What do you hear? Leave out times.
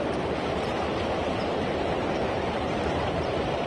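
Steady rush of flowing river water, an even wash of noise with no single sound standing out.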